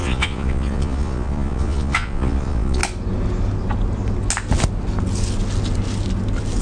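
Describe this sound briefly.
Sauce-coated shellfish being pulled apart and peeled by hand.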